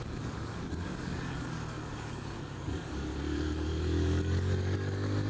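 Honda CG 150 Fan's single-cylinder four-stroke engine running under way, over a hiss of wind and wet road. About halfway through the engine pulls harder and gets louder, its pitch rising slowly as the bike accelerates.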